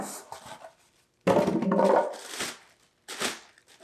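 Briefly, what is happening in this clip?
Cardboard box and packing being handled and unpacked: irregular rustling, scraping and crinkling of cardboard, paper and plastic.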